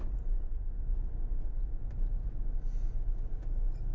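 Motorhome engine and road noise heard from inside the cab: a steady low rumble as it rolls slowly forward, with a few faint clicks.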